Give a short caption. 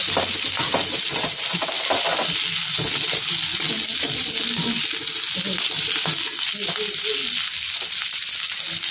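Sliced chillies and shallots sizzling in hot oil in a wok, with a metal spatula scraping and clicking against the pan as they are stir-fried. The sizzle is a steady hiss and the spatula strokes come irregularly throughout.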